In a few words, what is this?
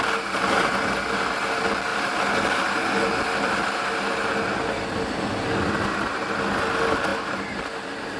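motorcycle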